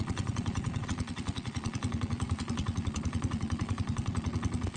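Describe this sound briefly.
A boat engine running steadily while under way: an even, rapid, low pulse.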